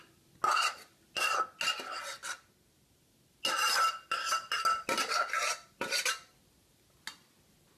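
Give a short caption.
A utensil scraping and clinking against ceramic bowls as cooked brown rice is dished into them.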